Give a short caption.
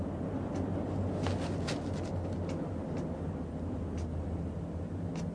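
Steady low rumble of street background noise, with scattered faint clicks.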